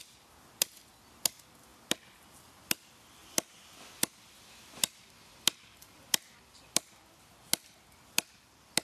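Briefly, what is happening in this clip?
Gossman 9-inch Tusker chopping knife striking into the trunk of a small tree.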